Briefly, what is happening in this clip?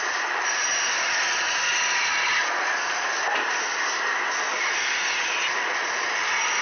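Large band saw running steadily, its blade cutting through a thick wooden block.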